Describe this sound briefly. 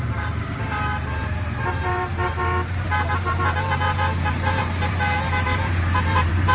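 Car horns honking in many short, overlapping toots from a line of slowly passing cars, over a low steady engine hum.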